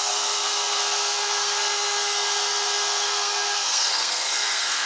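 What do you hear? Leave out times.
DeWalt DW618 plunge router running and cutting into a wooden sign board, a loud, steady high whine over the noise of the bit chewing wood.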